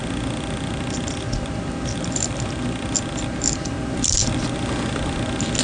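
Metal washers being fitted onto a bolt by hand: light fumbling noise with faint scattered clicks, one sharper click about four seconds in and a few more near the end.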